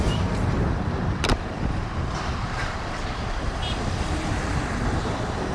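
Wind rushing over the microphone of a moving motorcycle, with its engine and the surrounding road traffic underneath. There is a single sharp click about a second in.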